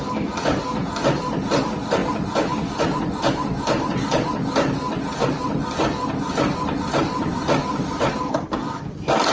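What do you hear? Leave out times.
Home printer printing pages of a sewing pattern: a steady run of rapid ticks from the working mechanism.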